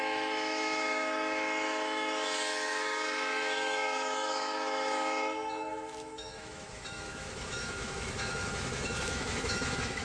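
Diesel locomotive's multi-chime air horn blowing one long chord, which cuts off about six seconds in. Then comes the engine's low rumble, growing as the locomotive throttles up with black exhaust and draws nearer.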